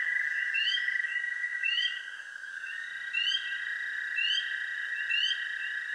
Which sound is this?
Sound effects > Animals
Spring Night Frogs (loop)
Spring peepers and American toads going crazy at night in the spring, recorded with Clippy EM272s and a Zoom H1n near a creek in the Ozarks. Loops seamlessly.
spring, nature, zoom, night, nighttime, loop, ambient, toad, frogs, american, em272, field-recording, peepers, chorus, h1n